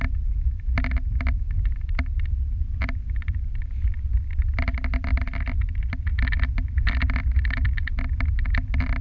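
Dog sled moving over a packed snow trail: a steady low rumble from the runners, with frequent clicks and rattles from the sled that grow busier from about four and a half seconds in.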